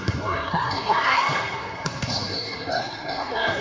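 Volleyball players shouting short calls during a live rally in a gymnasium, with ball contacts and knocks echoing around the hall.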